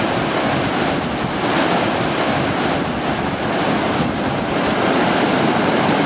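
Turbulent, foaming floodwater rushing and churning, a loud steady wash of water noise.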